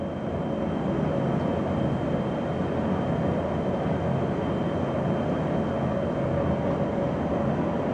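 Oxyacetylene cutting torch with an inch-and-a-half-rated tip, its preheat flame burning with a steady, even rushing noise and a faint steady tone in it.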